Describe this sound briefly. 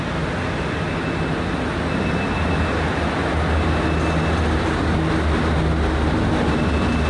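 A low, steady rumbling roar with a hiss over it, swelling gradually louder.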